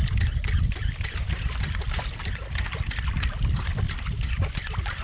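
Wind rumbling on the microphone over water lapping against a kayak hull, with many small irregular clicks and splashes.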